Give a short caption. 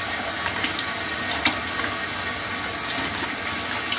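Water running steadily through a steam boiler's piping during skimming, a constant hiss like an open tap.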